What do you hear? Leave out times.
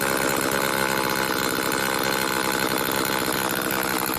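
Homelite XL two-stroke chainsaw engine running on its test run after a carburetor rebuild, ticking over steadily and revved up briefly a few times, its pitch rising and falling with each rev.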